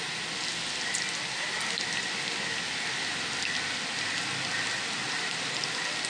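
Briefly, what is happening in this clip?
Kothimbir bhajji (coriander and gram-flour fritters) deep-frying in hot oil: a steady sizzling hiss with a few sharp pops.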